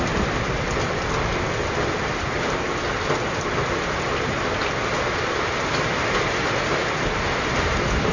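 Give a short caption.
Heavy rain pouring steadily in a dense, even hiss. A few brief low rumbles rise under it.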